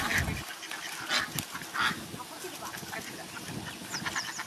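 White domestic ducks quacking harshly as they are grabbed and lifted by hand, with water splashing around wading legs near the start.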